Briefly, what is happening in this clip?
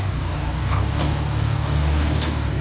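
Jeep engine running at low speed with a steady deep rumble as the vehicle creeps forward.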